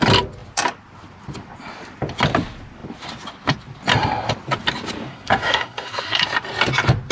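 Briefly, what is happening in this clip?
Mitsubishi Evo's factory shifter assembly, a plastic housing with a metal shift lever, knocking and clattering in irregular clicks as it is worked loose and lifted out of the console tunnel.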